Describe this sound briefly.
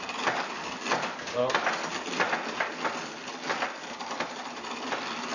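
Skew chisel cutting a spruce spindle spinning on a treadle lathe: a continuous rough scraping and chattering of the tool against the wood. It breaks off for a moment now and then.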